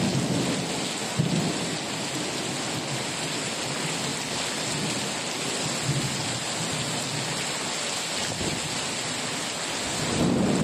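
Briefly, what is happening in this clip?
Heavy tropical downpour hissing steadily on the street and surfaces.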